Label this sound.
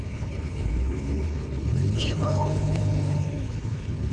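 car engine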